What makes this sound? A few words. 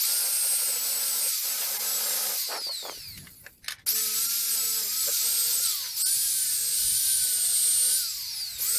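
electric drill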